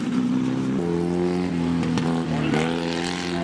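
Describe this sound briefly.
Rally sprint cars driven hard one after another through a tight turn: engines revving up and down through the gears.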